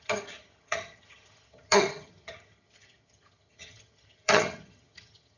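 Metal spoon stirring stew in a stainless steel pan, clinking against the side and bottom of the pan about once a second.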